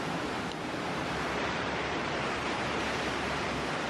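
Fast river rushing through whitewater rapids below, a steady even wash of water noise.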